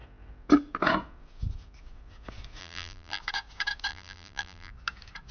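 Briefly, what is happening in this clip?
Metal clicks, clinks and scrapes of connecting rods and crankshaft parts being handled by a gloved hand inside the opened bottom end of a hydrolocked engine.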